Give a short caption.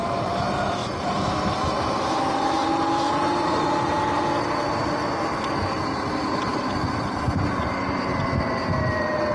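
Sur-Ron electric dirt bike's motor and drivetrain whining under way. The pitch rises as it speeds up and falls as it slows, a few times, over a steady rush of tyre and wind noise.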